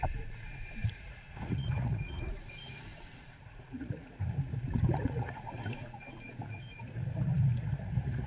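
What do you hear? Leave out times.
Muffled underwater water movement: irregular low sloshing and gurgling swells.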